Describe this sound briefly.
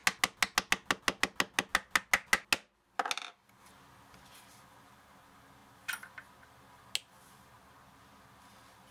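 Mallet striking a stitching chisel through leather on a cutting board.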